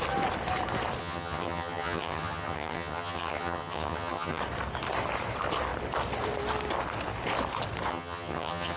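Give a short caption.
Footsteps crunching on a leaf-strewn dirt trail, with faint distant voices.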